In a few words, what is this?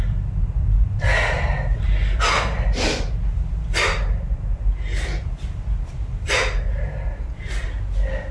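breathing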